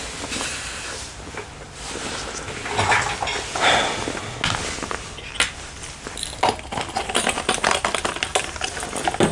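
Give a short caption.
A brush scrubbing fast over a laptop motherboard wet with isopropyl alcohol, cleaning the pins of the Super IO chip.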